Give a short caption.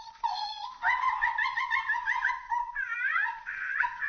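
High-pitched, animal-like whimpering cries: many short squeals that rise and fall rapidly, one after another.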